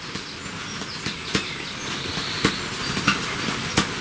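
A hand moving among cards laid on a cloth-covered table, making a few faint, light clicks and taps, about four over a few seconds, over a steady low hiss.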